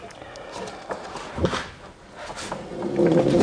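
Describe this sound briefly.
Steel tire irons clicking and knocking against a spoked motorcycle rim as a worn Heidenau K28 sidecar-rig tire is levered off by hand.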